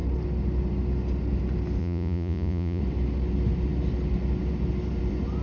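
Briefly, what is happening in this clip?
Airbus A320 cabin noise while taxiing after landing: the engines' steady low rumble with a constant hum.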